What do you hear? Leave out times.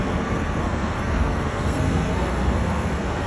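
Steady city road traffic noise.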